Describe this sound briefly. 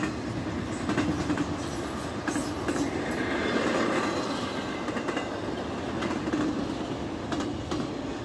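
Freight train cars rolling past close by: a steady rumble of wheels on rail, broken by frequent irregular clicks and clanks as the wheels pass over the rail joints.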